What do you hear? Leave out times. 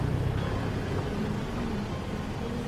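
Steady engine and road noise of a vehicle driving along, heard from on board, with a low engine hum.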